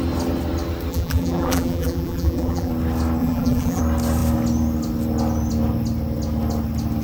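Steady low hum of honeybees around the opened hive, with a few sharp clicks and scrapes as the plastic queen excluder is pried up. Short high bird chirps come in a few times.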